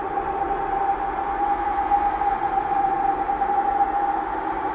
Sound effects > Other
Wind effect
Created in Audacity by blowing very gently into mic with a little distortion and sliding stretch.